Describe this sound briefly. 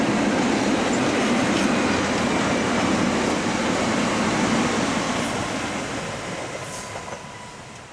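Metro-North electric commuter train passing close by.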